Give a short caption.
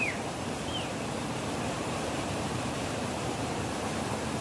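Swollen, muddy forest river running fast through rapids and around boulders after rain: a steady, unbroken rush of white water.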